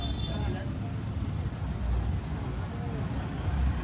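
Car engines running at low speed in slow street traffic, a steady rumble under the chatter of many voices. A brief high tone sounds near the start.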